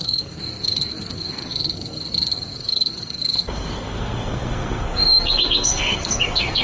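Night insects trilling steadily at a high pitch, cut off abruptly about three and a half seconds in. A bird then calls several quick, sharp notes over a faint background hiss.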